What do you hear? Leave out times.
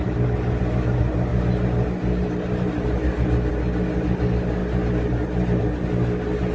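Top-loading washing machine with a central agitator running, its motor humming steadily while the tub turns the wet load of clothes.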